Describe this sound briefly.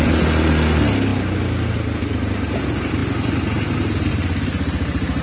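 Small motorbike engine running while riding, its pitch shifting several times as the speed changes.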